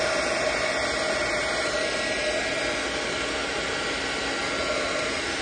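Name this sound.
heat gun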